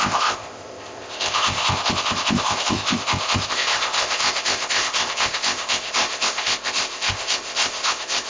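Carrots being shredded on a stainless steel box grater standing on a wooden cutting board: quick, rhythmic rasping strokes, several a second, with a brief pause about half a second in.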